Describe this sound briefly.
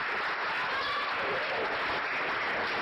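An audience applauding steadily, heard on a worn VHS recording with dulled high end.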